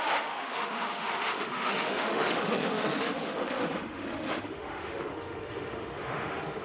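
CF-18 Hornet fighter jet's twin General Electric F404 turbofans at high power with afterburners lit, a loud continuous jet noise whose pitch slides as the jet flies past. The noise swells again near the end.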